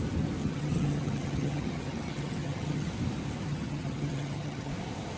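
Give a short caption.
Thunder rumbling on and off through steady rain; the low rumble swells and fades several times.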